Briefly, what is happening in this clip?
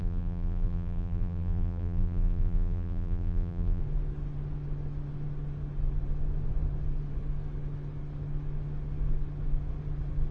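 A boat's motor running steadily under way with a constant low hum, with wind buffeting the microphone as a loud, uneven rumble.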